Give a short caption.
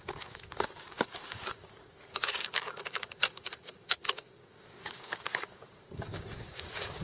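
Handling noise of a rifle, its sling and cold-weather clothing.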